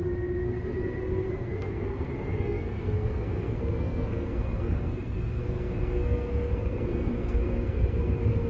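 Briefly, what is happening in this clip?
Tokyu 8590 series chopper-controlled electric train heard from inside a motor car in a subway tunnel.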